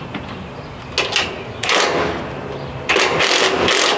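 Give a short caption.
Cordless power driver with a 13 mm socket running in short bursts as it tightens bolts on a metal trailer rack.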